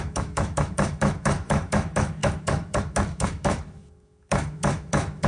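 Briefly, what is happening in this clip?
Metal meat mallet pounding a chicken breast flat through plastic wrap on a cutting board.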